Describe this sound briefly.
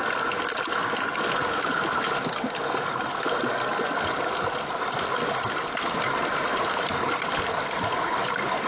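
Water heard through an underwater camera.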